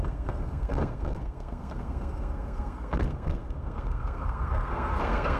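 Car interior road noise: a steady low rumble of the engine and tyres, with two sharp knocks about two seconds apart. A rushing hiss swells near the end.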